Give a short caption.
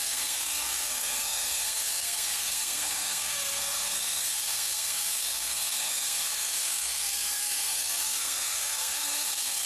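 Electric angle grinder fitted with a chainsaw converter attachment, its chain cutting into a log: a steady high hiss of chain through wood over a motor whine that wavers up and down as the load changes.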